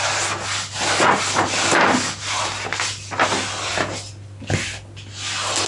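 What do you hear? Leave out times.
Repeated rubbing strokes of a hand or scraper over the plastic protective film on an adhesive diamond-painting canvas, pressing the film down to push out trapped air.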